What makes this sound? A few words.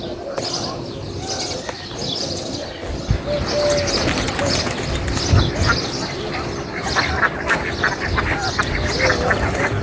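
duck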